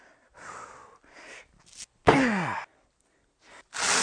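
A man taking a few sharp breaths as he psyches himself up to break a concrete paver by hand, then letting out one loud martial-arts yell that falls steeply in pitch and cuts off abruptly.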